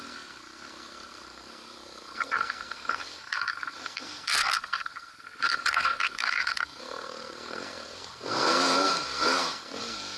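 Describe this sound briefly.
Dirt bike engine revving up and down under load on a rough trail.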